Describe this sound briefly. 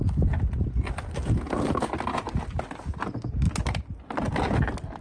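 Plastic front bumper cover of an Audi A6 (C7) being handled, lowered and turned over onto a dust sheet: irregular plastic knocks and clatter with scraping and rustling.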